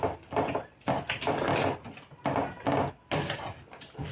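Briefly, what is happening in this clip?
Close-up eating sounds from people eating rice and chicken by hand: chewing and mouth smacks, with fingers working food on the plates.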